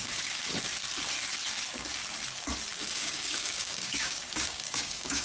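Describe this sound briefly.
Metal ladle scraping and clinking against a metal wok as chopped food is stirred in hot oil, with a frying sizzle.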